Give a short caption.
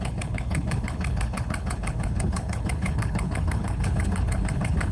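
Kubota ZT 155 DI single-cylinder diesel engine of a two-wheel walking tractor running steadily as it drives along, with a rapid, even beat of firing pulses.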